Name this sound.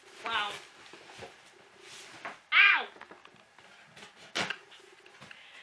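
child babbling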